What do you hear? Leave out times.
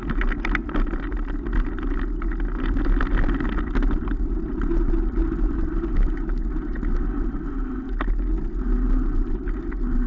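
Steady rumble and wind buffeting on the microphone of a camera carried on a mountain bike riding fast along a rough, muddy dirt forest track, with a few brief knocks from the bumps.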